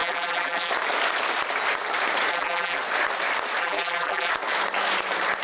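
A roomful of people applauding, many hands clapping in a dense, steady patter.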